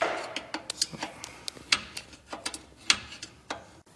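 Screwdriver clicking a VW Beetle front drum brake adjuster round through the backing plate, a run of irregular clicks after a short scrape about a quarter second in. The adjuster is being turned to bring the brake shoes out toward the drum.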